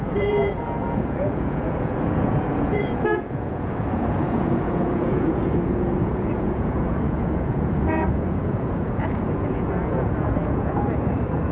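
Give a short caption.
Busy city street ambience: a steady din of traffic and many voices.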